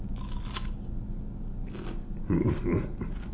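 A fresh Bhut x Neyde Red hot pepper bitten in half: a crisp, juicy crunch about half a second in, followed by chewing. A short low murmur from the eater comes around two and a half seconds in.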